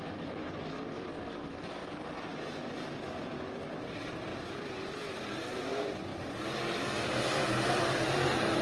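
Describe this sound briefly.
A field of IMCA Modified dirt-track race cars running at race speed, their V8 engines droning together.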